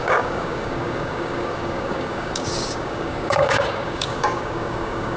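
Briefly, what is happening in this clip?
Metal kitchenware clinking and knocking: utensils against a stainless steel saucepan and cutting board while cooked chicken is picked apart and dropped into the pan.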